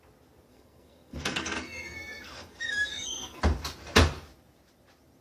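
A door creaking open, a high squeal that bends up and down in pitch for about two seconds, then two sharp knocks about half a second apart.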